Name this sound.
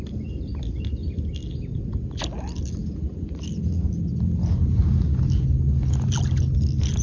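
fishing tackle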